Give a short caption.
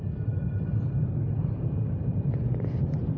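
A steady low rumble that grows slightly louder, with faint thin high tones over it and a few light clicks.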